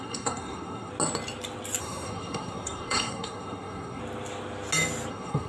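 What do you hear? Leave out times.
Metal fork clinking and scraping against a glass plate.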